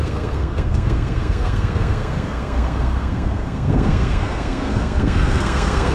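City street traffic: a steady low rumble of road noise, swelling about three and a half seconds in as a vehicle passes close by, then easing off.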